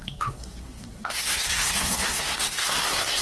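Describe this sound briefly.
Kitchen handling sounds.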